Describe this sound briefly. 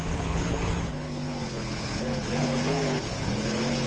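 Dirt late model race car's V8 engine heard from inside the cockpit under racing throttle.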